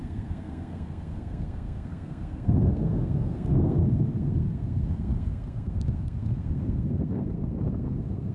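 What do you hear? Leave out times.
Strong thunderstorm wind gusting across the microphone.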